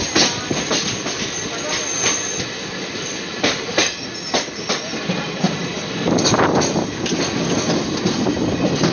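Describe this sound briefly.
Passenger train running along the track: a steady rumble of coach wheels on rails with many short clicks over the rail joints.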